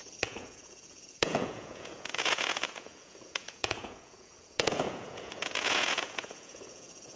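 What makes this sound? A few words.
firework cake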